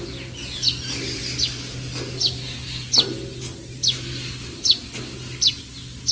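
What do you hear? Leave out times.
A bird calling over and over.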